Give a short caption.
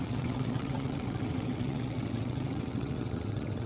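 The diesel engines of a homemade tandem tractor, two four-cylinder tractors joined into one, running steadily.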